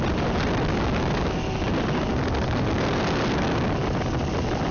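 Small speedboat's engine running steadily under way, loud, with wind buffeting the microphone.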